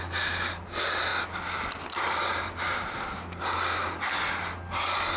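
A person breathing hard and fast from exertion while climbing a chimney ladder, with about eight or nine loud breaths.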